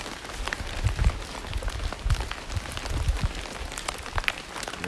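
Rain falling on forest foliage and a tarp: an even hiss dotted with many small, sharp drop taps.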